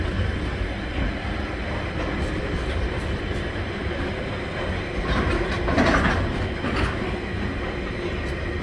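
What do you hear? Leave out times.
Container wagons of a long freight train rolling past at steady speed: a continuous rumble with wheel clickety-clack on the rails.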